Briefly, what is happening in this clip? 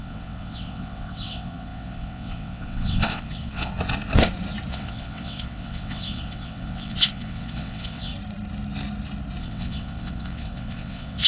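Great tit nestlings in a nest box begging.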